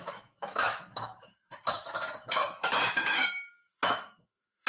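Kitchenware clattering: a run of knocks and clinks of dishes, some ringing briefly.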